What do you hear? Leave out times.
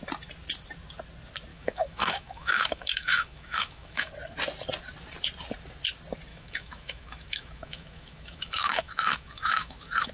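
Close-up crunching and chewing of dry, uncooked Ppushyeo Ppushyeo snack ramen noodles, eaten raw. It comes in clusters of sharp crunches, several times over, with sparser crackles between.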